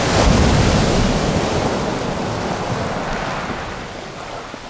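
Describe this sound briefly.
Small waves breaking and washing up over a pebble beach.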